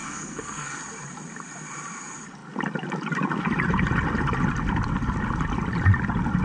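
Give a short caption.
Scuba diver breathing through a regulator underwater. Three long gurgling rushes of exhaled bubbles alternate with shorter quieter spells in which a steady high hiss comes through.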